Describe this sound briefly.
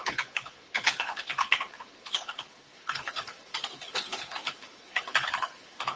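Computer keyboard typing in short bursts of rapid keystrokes with brief pauses between them.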